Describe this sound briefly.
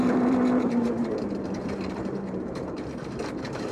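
Volvo 242 rally car's engine pulling hard at high revs.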